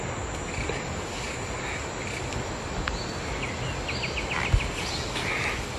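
Rainforest ambience: a steady hiss of insects with faint scattered bird calls, and a quick run of about six ticking notes a little past four seconds in.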